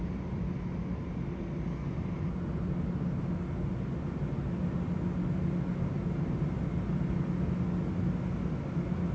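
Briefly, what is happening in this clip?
A stopped Long Island Rail Road electric train hums steadily at the platform.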